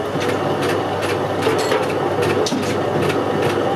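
Home-built Astrié stone grain mill running, its electric motor turning the upper millstone as it grinds wheat: a steady mechanical hum with regular sharp clicks about two to three times a second.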